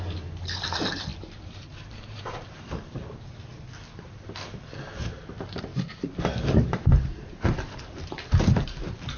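Close-up eating and drinking sounds: swallows from a soda bottle, and scattered sharp clicks and crackles of fried chicken being pulled apart and chewed. The loudest click comes about six and a half seconds in.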